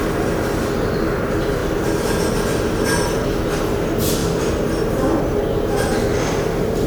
post office Siemianowice closing
(Sony PCM D50)
Siemianowice Śląskie, Poland, 21 May 2019